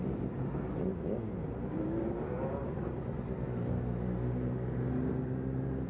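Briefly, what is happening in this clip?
Kawasaki Z750's inline-four engine running at low revs while riding, with the engines of several other motorcycles close ahead.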